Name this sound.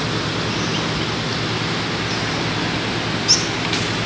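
bird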